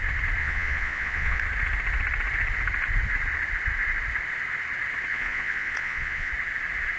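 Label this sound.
wind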